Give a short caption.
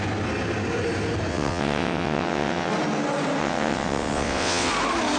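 Drift cars sliding together, their engines revving up and down with tyre squeal.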